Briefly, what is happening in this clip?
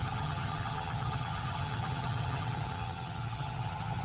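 LS1 5.7-litre V8 idling with a ticking, knocking noise in its running. The owner cannot tell whether it is a lifter tick or a spun bearing.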